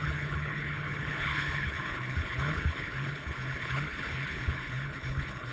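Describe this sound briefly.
2014 Ski-Doo Summit X snowmobile's two-stroke engine running under way, its note rising and falling over and over as the throttle is worked, with wind noise over it.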